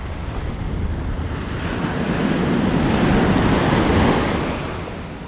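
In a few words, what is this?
surf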